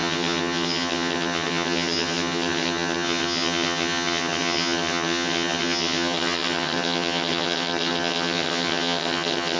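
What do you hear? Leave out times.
An industrial shredder's electric drive spins up with a rising whine when started.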